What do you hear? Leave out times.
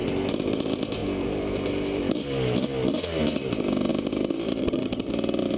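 Suzuki RM250 dirt bike's single-cylinder two-stroke engine under way, revving up and dropping back over and over as the throttle is worked. Its pitch sweeps up and down many times throughout.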